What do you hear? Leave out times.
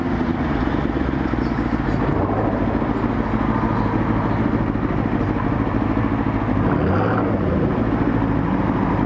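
Motorcycle engine running at low speed, its pitch rising and falling with the throttle, over road and wind noise.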